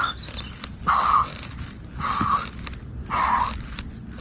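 A man breathing hard and out of breath after exertion, with about one loud breath a second, five breaths in all.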